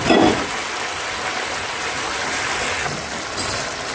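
A lid set onto a kadai with a short ringing knock about a third of a second in, then the egg curry simmering under the lid with a steady hiss. A few faint clicks come near the end.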